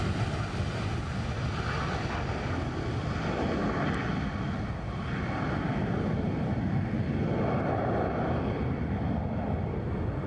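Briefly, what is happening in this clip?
McDonnell Douglas MD-83 jet airliner climbing out after takeoff, its rear-mounted Pratt & Whitney JT8D turbofans at full power, a loud deep rumble that slowly fades.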